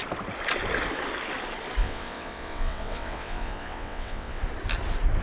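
Kayak paddle strokes splashing in lake water, with a few sharper splashes, and wind buffeting the microphone from about two seconds in.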